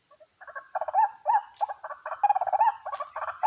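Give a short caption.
White-breasted waterhen calls, the harsh 'kruak' phrase repeated over and over in a fast rhythm, from the lure caller used to draw the birds into the snares.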